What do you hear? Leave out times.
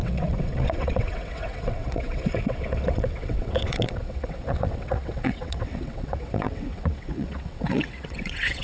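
Muffled underwater sound heard through a submerged camera's housing: a steady low rumble of moving water with occasional sharp clicks and knocks.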